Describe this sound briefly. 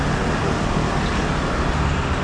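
Steady city street traffic noise.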